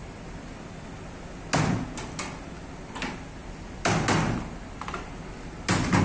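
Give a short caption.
Loud, irregular knocks and clatters of metal parts, as fabric is laid out and clamped on the metal frame of a multi-head embroidery machine, over a steady low machinery hum.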